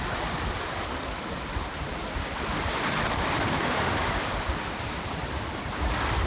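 Wind and waves on choppy open water: a steady rush of noise, with wind buffeting the microphone in low rumbles. It swells a little about halfway through.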